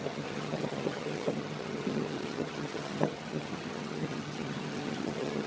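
Wind buffeting the microphone over the rush of a powerboat's wake and spray, with a steady engine hum underneath. A sharp thump stands out about three seconds in.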